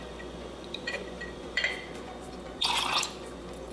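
Dill pickle juice poured from a glass jar into a steel jigger and tipped into a metal cocktail shaker: faint trickling and dripping with a few light ticks, then a brief louder splash about three seconds in.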